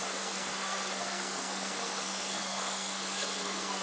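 Steady rushing noise with a constant low hum underneath, unchanging throughout.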